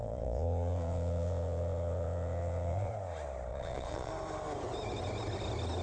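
Chainsaw engine running, revving up about half a second in, holding there for a couple of seconds, then dropping back to a lower, steady run.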